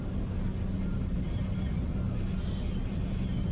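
Steady low drone of a passenger boat's engines, heard inside the seating cabin, with a constant hum and no change in pitch or level.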